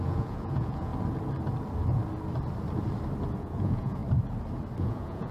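Road noise inside a car driving on a wet highway: a steady low rumble of tyres and engine that starts abruptly a moment in.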